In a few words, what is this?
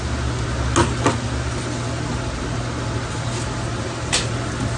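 sewing machine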